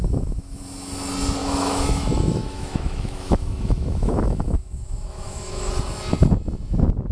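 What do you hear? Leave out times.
Walkera V450 electric RC helicopter flying 3D aerobatics: the motor and rotor whine shifts up and down in pitch as the blades load and unload, with blade swish. Gusty wind buffets the microphone.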